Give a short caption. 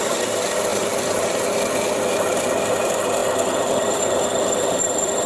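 Bench drill press running and a twist drill cutting a hole into the side of a steel part.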